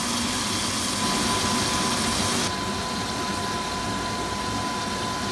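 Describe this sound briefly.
Steady kitchen-appliance hum with a thin, high, even whine.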